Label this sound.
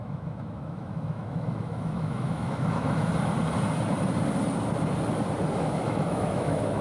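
train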